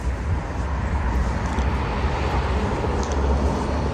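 Road traffic on a wet city boulevard: a steady low rumble with tyre hiss that swells slightly in the middle.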